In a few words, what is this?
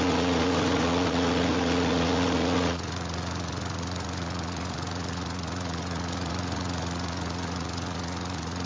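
lawn mower engine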